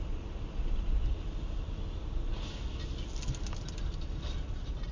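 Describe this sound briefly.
Car driving on a wet highway, heard inside the cabin.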